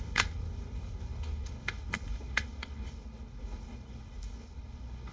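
Precision screwdriver working tiny screws out of a Google Pixel 1 phone's midframe: scattered light clicks and ticks as the tip seats in and turns the screws. A low steady hum runs beneath.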